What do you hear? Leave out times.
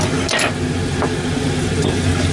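Kitchen tap running into a stainless steel sink as things are rinsed. Several sharp clinks of dishes and utensils are handled in it.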